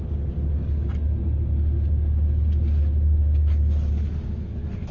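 Scania L94IB bus's DC9 five-cylinder diesel and drivetrain heard from inside the cabin: a loud, deep drone that builds over the first few seconds and then eases off about four seconds in, with a few short rattles.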